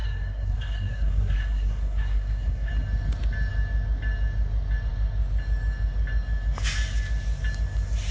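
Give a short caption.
Diesel locomotives of a freight train, a Canadian Pacific unit and a Kansas City Southern-painted unit, rumble past at close range, growing gradually louder as they approach, with repeated clicks from the wheels and rails.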